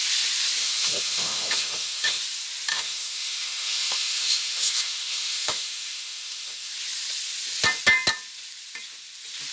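Pork sizzling as it is stir-fried in a large metal wok, a metal spatula scraping and clicking against the pan throughout. Near the end the spatula strikes the wok three times in quick succession with sharp clanks.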